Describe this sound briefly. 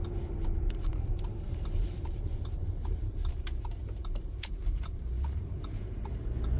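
Low, steady road and drivetrain rumble inside the cabin of a 2021 Audi Q7 on the move, with a few scattered light clicks.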